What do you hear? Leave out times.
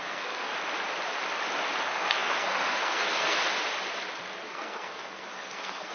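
Small sea waves washing in over rocks and the stony shore.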